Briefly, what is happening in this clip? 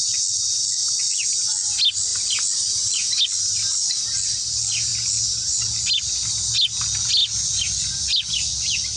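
A steady, high insect chorus with many short, sharp, falling bird chirps over it, coming in scattered bursts throughout.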